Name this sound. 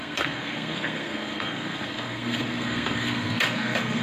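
garlic peeling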